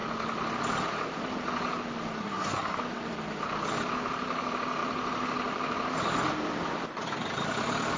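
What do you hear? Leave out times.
Small DC gear motors of a homemade model tractor and its rotary tiller whirring steadily, the pitch dipping and rising again and again as the load changes. A few brief sharp clicks are scattered through it.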